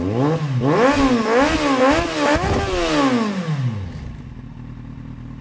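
Motorcycle engine revved in a series of quick throttle blips, the pitch rising and falling several times, then settling to a steady idle about four seconds in.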